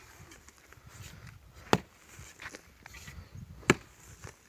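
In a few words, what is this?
pick mattock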